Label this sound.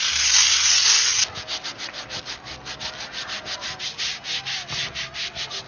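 scrubbing brush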